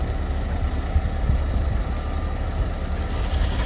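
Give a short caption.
LiAZ-5292 low-floor city bus drawing up close and idling with a deep, steady engine rumble.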